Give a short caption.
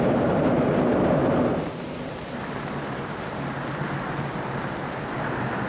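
A train rumbling over a steel railway bridge.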